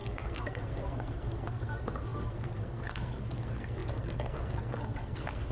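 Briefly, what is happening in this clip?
A German Shepherd chewing and biting frozen cheese cubes: faint, irregular sharp clicks of teeth on the hard cubes, over a low steady hum.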